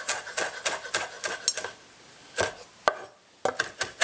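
Chef's knife rough-chopping fresh thyme on a wooden cutting board: even blade knocks about three or four a second, a short pause around the middle, then quicker chopping again.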